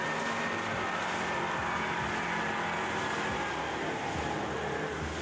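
Shallow stream rushing over rocks: a steady noise of running water.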